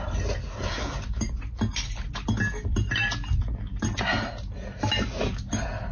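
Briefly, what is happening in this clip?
Metal forks clinking and scraping on plates as noodles are eaten, in irregular small clicks.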